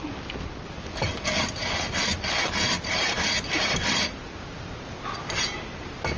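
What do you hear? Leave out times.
Bow saw cutting a log on a wooden sawhorse.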